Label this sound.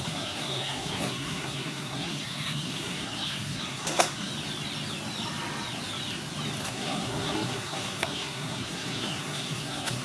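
poultry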